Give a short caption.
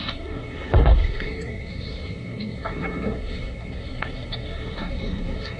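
Hands handling the plastic housing of a Minelab CTX 3030 metal detector during reassembly.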